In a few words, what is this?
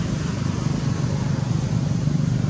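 background hum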